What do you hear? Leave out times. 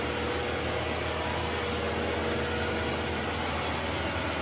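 Compact track loader with a Cat HM415 mulcher attachment, running steadily.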